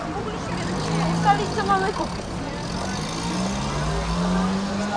Stare Miasto, Kraków, Poland - Horses in traffic
Sony PCM-D50 handheld, Wide